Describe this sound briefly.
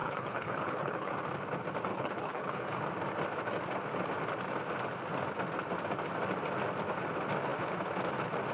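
Steady rain falling during a thunderstorm, an even hiss with a dense patter of individual drops.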